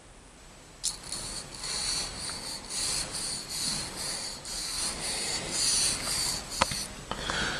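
Paintbrush bristles rubbed back and forth in quick dry strokes, about two a second, starting suddenly about a second in.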